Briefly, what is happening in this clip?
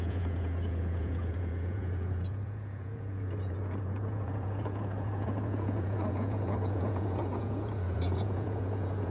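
Komatsu crawler bulldozer's diesel engine running steadily under load as it pushes dirt and rock, with scattered clanks from its tracks and the rocks.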